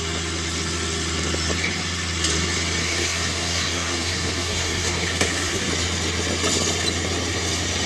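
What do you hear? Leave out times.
Crawler bulldozer's diesel engine running steadily with a deep, even hum, and a few brief high squeals now and then.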